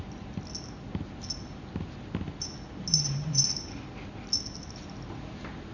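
A cat playing with a toy mouse on a string: a series of about six short, high-pitched sounds, the loudest two a little past the middle.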